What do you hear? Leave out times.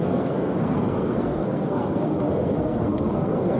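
Steady murmur of many voices, with no single speaker standing out.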